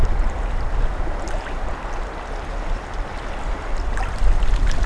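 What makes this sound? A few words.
wind and water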